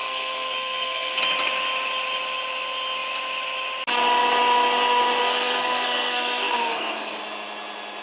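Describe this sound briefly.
Electric hand mixer running, its twin beaters whisking a white mixture in a glass bowl: a steady motor whine.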